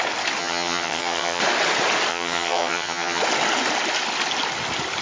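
Small sea waves lapping and trickling among shoreline rocks: a steady wash of water with many small splashes and gurgles.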